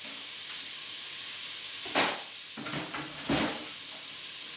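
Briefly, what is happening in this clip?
Chopped tomato and spices sizzling as they sauté in a frying pan, a steady hiss broken now and then by sharp knocks of utensils against the pan.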